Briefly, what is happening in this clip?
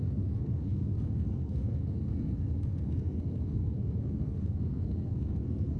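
Airbus A330 cabin noise during the climb after takeoff: the twin jet engines and rushing air make a loud, steady low rumble inside the cabin.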